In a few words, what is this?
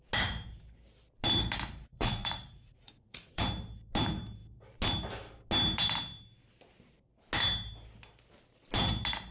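blacksmith hammer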